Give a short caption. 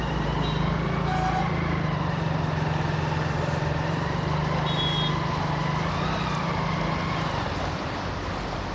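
Motorcycle engine running steadily as it rides through water covering the road, with a steady hiss of water and road noise over the engine hum.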